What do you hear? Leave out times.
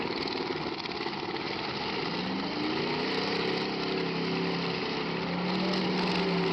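Many demolition derby cars' engines running loud and rough together, revving up and falling back again and again as the cars accelerate and ram one another.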